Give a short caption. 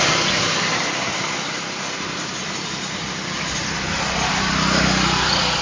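Motor vehicles passing on a nearby road.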